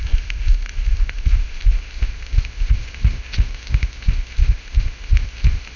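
Labrador retriever running on a leaf-covered trail, heard through a camera harnessed to its back: a rhythmic low thumping of its gait, about three strides a second, with sharp crackles and clicks from the leaves underfoot.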